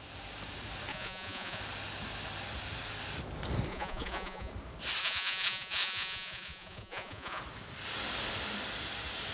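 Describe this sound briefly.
Compressed-air paint spray gun hissing in bursts.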